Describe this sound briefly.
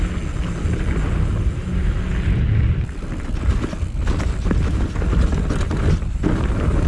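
A mountain bike riding a dirt trail, heard through an action camera's microphone: a steady wind rumble and tyre noise, with short knocks and rattles from bumps throughout.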